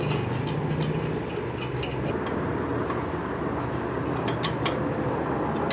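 Light, irregular metallic ticks of a T-handle socket wrench turning a bolt into a motorcycle engine's oil cooler mounting plate, a few clicks spread over several seconds, over a steady low hum.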